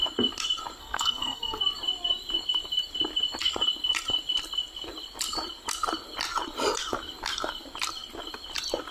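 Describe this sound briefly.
Close-up eating sounds of a man eating fried masala fish with his fingers: wet chewing, lip smacks and small clicks.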